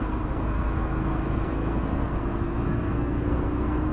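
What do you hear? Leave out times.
Indian FTR-R's V-twin engine running at road speed under a heavy, steady rush of wind and road noise.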